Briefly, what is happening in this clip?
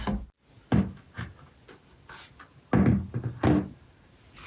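Cardboard box being opened and handled.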